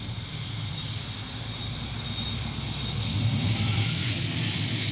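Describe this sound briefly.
Recorded F-14 Tomcat jet takeoff with afterburner played through the display's loudspeaker.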